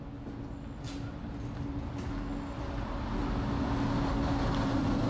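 Highway traffic: a road vehicle's engine and tyre noise, growing steadily louder as it approaches.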